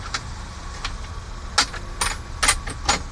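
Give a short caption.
Metal hand tools and sockets clinking and clacking in separate sharp knocks while being rummaged through in search of a socket adapter.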